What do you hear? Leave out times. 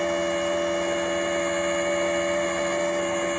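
Tow truck's engine and winch running with a steady drone of several held tones while the car is winched up the snowy embankment.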